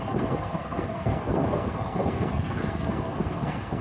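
Handling noise from a phone being moved about: a low rumble with scattered soft knocks and rubs against the microphone.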